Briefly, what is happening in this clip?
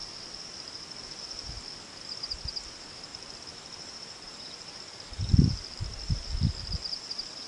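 Steady, high-pitched chirring of insects in the bush, a continuous pulsing drone.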